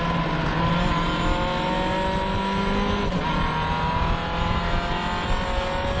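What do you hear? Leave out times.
Triumph race car's engine heard from the open cockpit, pulling hard up through the gears in several rising runs with a brief break at each upshift.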